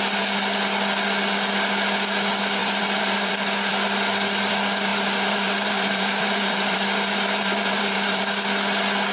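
Steady motor-like hum with a constant hiss and faint crackle over it, the running background of a stove where pots are boiling and pork belly is frying.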